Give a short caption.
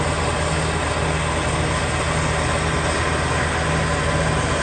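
Crawler bulldozer's diesel engine running under load with its tracks clattering as it pushes and spreads soil.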